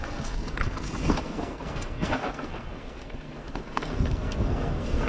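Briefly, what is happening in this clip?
Mountain bike riding over rock.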